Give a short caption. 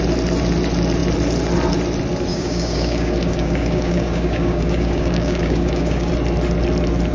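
Chicken masala simmering and sizzling in a covered pot, a steady bubbling hiss over a constant low mechanical hum.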